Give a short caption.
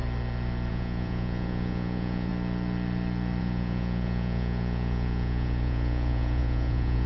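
Steady electrical mains hum with a stack of overtones and a light hiss, and no other sound.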